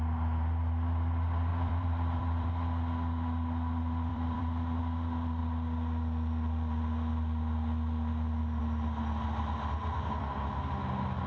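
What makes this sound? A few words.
boat engine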